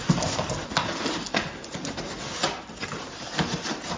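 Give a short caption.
A pug nosing and pawing into a cardboard box on a tile floor: the box knocks and scrapes and there are irregular clicks.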